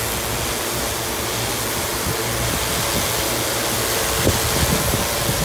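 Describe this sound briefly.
DJI Agras crop-spraying drone hovering close by, its rotors giving a steady rushing whir, with a few low wind knocks on the microphone.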